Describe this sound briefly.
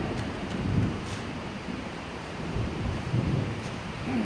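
Low rumbling noise that swells and fades a few times over a steady hiss.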